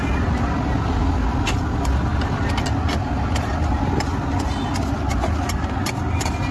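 Liver frying in masala on a large tawa, sizzling over a loud, steady low rumble, with scattered sharp clicks and crackles that come more often after about a second in.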